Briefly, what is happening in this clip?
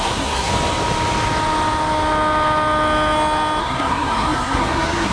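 Model flying wing in flight, heard from on board: a steady motor-and-propeller whine over a constant rush of wind noise.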